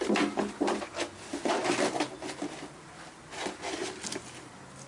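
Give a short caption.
Plastic milk bottle clattering and scuffing in irregular knocks as an Airedale puppy bites it and pushes it about.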